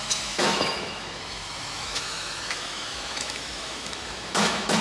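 Hammer strikes on steel ducting pipe during fabrication: one sharp bang about half a second in, then a run of ringing blows about three a second starting near the end, over steady workshop hiss.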